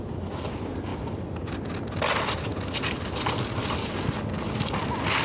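Skis swishing through soft snow in a few turns: faint at first, then short hissing swells of spray about one and a half, three and a half and five seconds in.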